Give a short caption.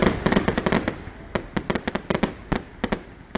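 Aerial fireworks display: a continuous, irregular string of shell bursts and pops. It builds to several dense volleys.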